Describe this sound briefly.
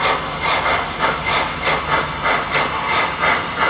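MTH HO-scale model steam locomotive's Proto-Sound 3.0 onboard sound system playing steady steam chuffs as the locomotive runs.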